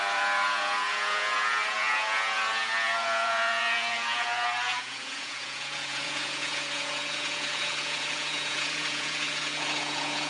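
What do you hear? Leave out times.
WEN benchtop thickness planer cutting lumber.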